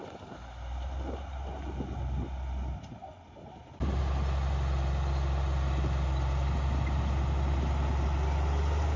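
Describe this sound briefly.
Komatsu bulldozer's diesel engine working under load as the blade pushes soil, a steady low drone.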